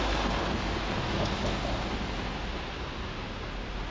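Steady hiss of traffic on rain-wet city streets, tyres swishing on wet asphalt, with wind rumbling on the microphone. The noise eases a little after about two and a half seconds.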